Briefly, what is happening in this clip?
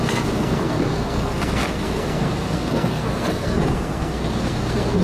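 Speedboat engine running steadily under way, with the rush of water along the hull.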